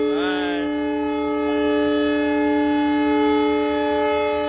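Train locomotive's air horn giving one long, steady two-note blast, the signal of the express train's departure.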